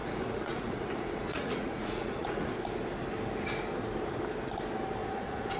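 Computer mouse clicking faintly: about six separate, irregular clicks, one a quick double click, over a low steady hum.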